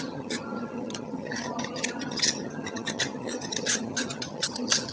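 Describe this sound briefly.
A small blade scraping and shaving the skin off a raw carrot in quick, irregular strokes, over a steady low hum.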